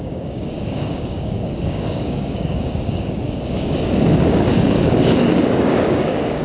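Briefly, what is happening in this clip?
Wind rushing over the camera's microphone as the paraglider flies.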